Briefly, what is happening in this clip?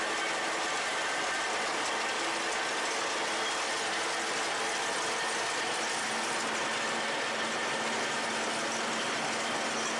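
Kubota tractor and the PTO-driven round baler it tows, running steadily together. The loud, even mechanical noise comes from the engine, the spinning driveline and the baler's mechanism.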